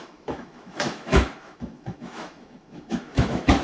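Knife slitting the packing tape on a cardboard box: short, scratchy rasps and light cardboard knocks, coming faster over the last second.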